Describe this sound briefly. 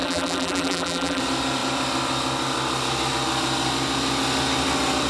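Electric sander running steadily on reclaimed wooden tabletop boards: a continuous whir with a faint high whine.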